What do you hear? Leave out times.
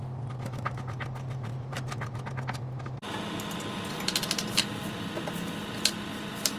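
Kitchen knife cutting on a plastic cutting board: light, irregular knife clicks over a steady low hum as raw shrimp are cut.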